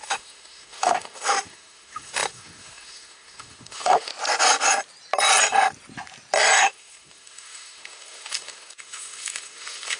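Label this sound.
chopping board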